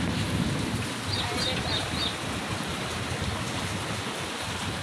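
Muddy floodwater flowing over the ground, a steady rushing. Four short high chirps come about a second in.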